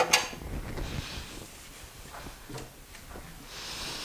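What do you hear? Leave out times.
Cloth wiping a stainless steel sink dry.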